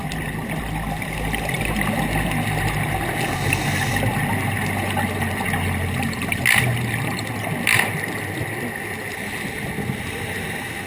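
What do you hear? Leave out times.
Underwater ambience on a scuba dive: a steady muffled hiss with gurgling regulator exhaust bubbles swelling now and then.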